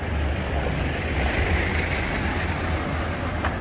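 A pickup truck driving slowly past: a low engine hum and tyre noise on the paving stones that swell through the middle and ease off toward the end.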